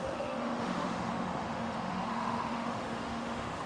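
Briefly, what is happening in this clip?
Steady road traffic noise, a continuous wash of tyres and engines from heavy city traffic.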